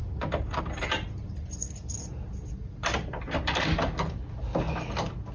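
Light metallic clicks and rattles of a Yale night latch being worked by hand as it is tested after a cylinder change, with a cluster of louder clicks about three to four seconds in.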